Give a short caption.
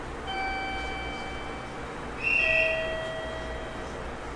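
Two-tone door-closing chime.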